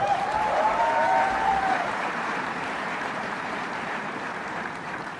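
Large audience in an auditorium applauding, the clapping slowly dying down.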